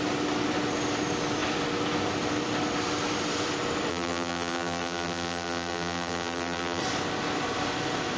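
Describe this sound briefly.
Envelope folding and gluing machine running steadily, a constant dense mechanical noise with a few faint steady hums.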